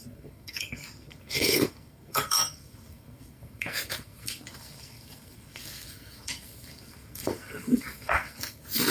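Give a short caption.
Eating sounds from a man at a bowl of spicy mixed noodles: chewing, and wooden chopsticks scraping and knocking in a stainless steel bowl as the noodles are mixed and lifted. It comes as a dozen or so short, separate sounds with quiet between them.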